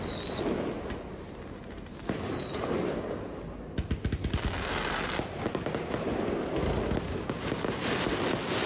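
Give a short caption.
Fireworks display: sharp bangs of shells bursting.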